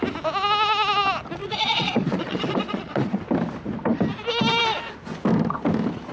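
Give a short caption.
Goats bleating close by: several loud, wavering bleats, with short knocks and scuffs between them.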